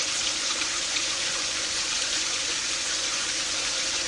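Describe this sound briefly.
A small stream pouring through a notch in a low concrete sill into a shallow pool: a steady splashing trickle of water.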